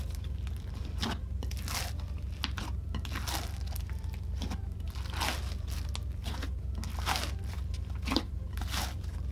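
Hands squeezing and folding a large mass of mixed slime in a glass bowl, giving a dozen or so sharp, irregular pops and crackles as the slime is worked.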